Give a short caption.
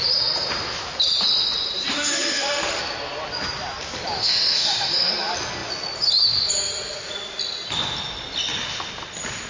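Live indoor basketball play: a basketball bouncing on the hardwood floor, with sneakers squeaking sharply many times as players run and cut. The sound echoes in a large gym.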